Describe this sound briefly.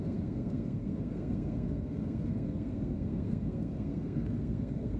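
Steady cabin noise inside a Boeing 737-800 on its descent to land: the hum of its CFM56 engines and the rush of air past the fuselage, mostly low in pitch, even and unchanging.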